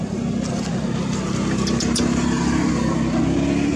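Steady hum of a motor vehicle engine running, with two sharp clicks in quick succession about halfway through.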